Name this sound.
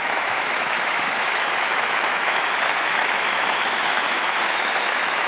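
audience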